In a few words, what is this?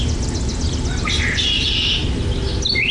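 songbird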